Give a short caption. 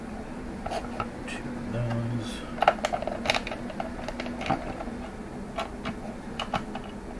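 Scattered small clicks, taps and scrapes of hands handling cables and fittings against a clear acrylic case.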